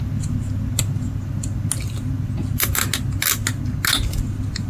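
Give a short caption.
Hobby knife blade scraping and shaving the edges of a small plastic miniature part: a series of faint scratchy clicks.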